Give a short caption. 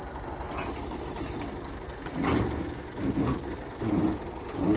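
A spade chopping and scraping into dry, hard-packed field soil.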